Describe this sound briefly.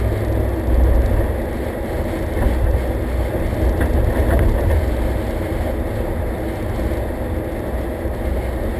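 Car driving on a city street, heard from a camera mounted on its hood: a steady low rumble of engine and road with a faint hum that comes and goes.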